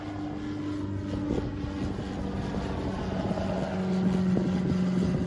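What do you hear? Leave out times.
Single-engine propeller light aircraft flying past overhead.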